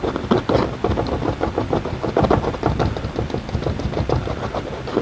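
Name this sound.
paintbrush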